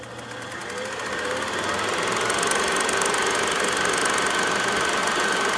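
A steady mechanical whirr fades in over about two seconds and then runs on evenly, with a faint steady high tone through it.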